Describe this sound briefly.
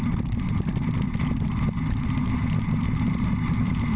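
Naturally aspirated small-block Chevy V8 of a sand drag jeep running at a steady throttle, heard close from a camera mounted on the car.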